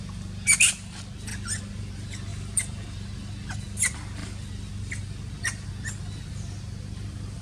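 Baby macaque giving short, high distress squeaks. There are about eight of them, scattered and irregular, and the loudest pair comes about half a second in.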